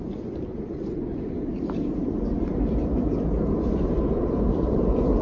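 Rumble of an O-Train Confederation Line light-rail train approaching through the tunnel, growing steadily louder, with a faint steady whine coming in over the last couple of seconds.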